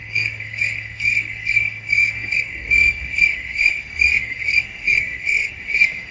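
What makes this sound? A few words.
cricket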